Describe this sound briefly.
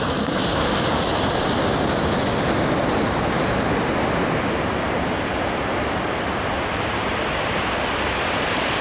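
Ocean surf washing onto a beach, a steady rushing that swells and eases as waves break.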